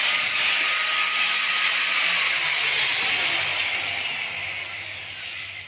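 Electric power tool motor running with a steady whirring hiss, then switched off a little over one and a half seconds in: its whine falls steadily in pitch as it winds down, and the sound fades away toward the end.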